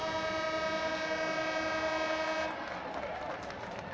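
Ice-rink arena horn sounding one long, steady blast of nearly three seconds that cuts off suddenly.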